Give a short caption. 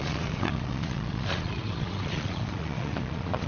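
Goats browsing leafy branches at close range, with scattered crisp snaps and clicks of leaves being torn off and chewed.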